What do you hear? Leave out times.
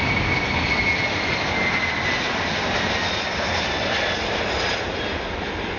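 Airbus A330-300's General Electric CF6-80E1 turbofans at takeoff thrust as the jet rolls past, lifts off and climbs away.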